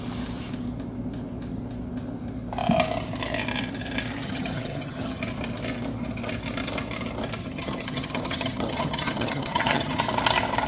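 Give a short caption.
Red silicone spatula stirring and scraping beaten eggs in a nonstick skillet.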